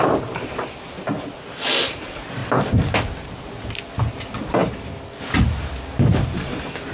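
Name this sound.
knocks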